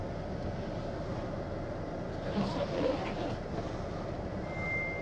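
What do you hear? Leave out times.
MAN TGX lorry's diesel engine running steadily, heard from inside the cab as the truck is lined up to reverse.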